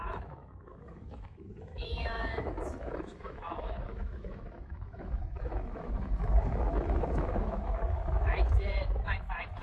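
Low rumble inside a car cabin, stronger in the second half, with a woman's wordless voice sounds breaking in twice, briefly.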